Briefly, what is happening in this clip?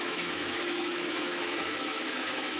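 A steady rushing hiss, like running water.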